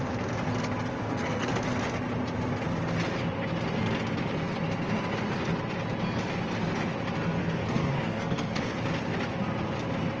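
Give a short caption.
Heavy truck's diesel engine running steadily under way, heard from inside the cab, with road noise and light rattling.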